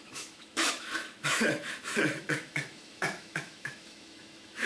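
A man retching and gagging into a bowl after forcing down a stomach full of Oreos. A quick run of short, harsh heaves starts about a second in, and after a pause comes one more heave near the end.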